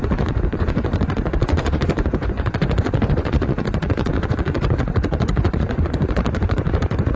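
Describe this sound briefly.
Road and wind noise of a car travelling at speed, heard from inside the car: a loud, steady rumble with dense rapid crackling all through it.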